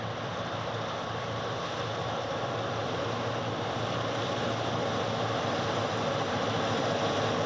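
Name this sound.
diesel locomotive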